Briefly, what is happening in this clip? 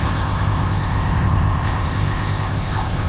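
A vehicle's engine running steadily at travelling speed, with the rush of wind and road noise.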